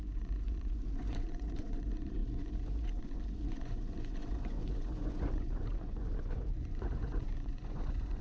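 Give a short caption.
Wind and ride rumble buffeting a bicycle-mounted action camera's microphone as the bike rolls over a rough dirt track.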